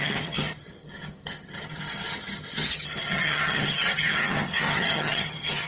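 A metal blade scraping through a frozen ice cream sheet against the steel surface of a cold plate, cutting it into strips. One scrape comes at the start, then a run of scraping strokes from about two and a half seconds in until near the end.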